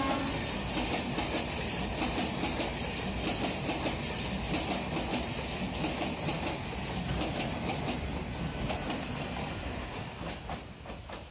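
MEMU electric train's horn ending under half a second in, then its coaches rolling past with a steady clickety-clack of wheels over rail joints, fading away over the last couple of seconds.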